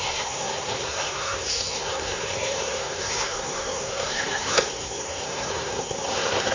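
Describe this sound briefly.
Electric motors and gear trains of RC scale crawler trucks whining steadily as they crawl over rocks and roots, with scattered clicks and knocks of tyres and chassis on rock.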